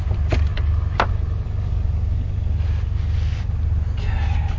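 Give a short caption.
Steady low rumble throughout.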